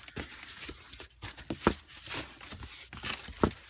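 Cardboard boxes and packaged firework tubes being handled and shifted: irregular rustling and scraping of cardboard with scattered sharp knocks, the loudest about two seconds in and again near the end.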